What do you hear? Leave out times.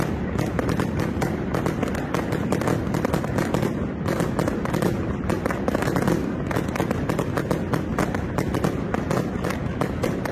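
A dense, continuous barrage of fireworks and firecrackers: rapid, irregular cracks and bangs that keep going almost without a break, with crowd voices underneath.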